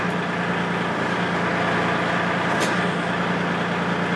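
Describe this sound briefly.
Kubota L2501 tractor's three-cylinder diesel engine running steadily while the BH77 backhoe's hydraulics move the boom and stabilizers, with a few sharp knocks along the way.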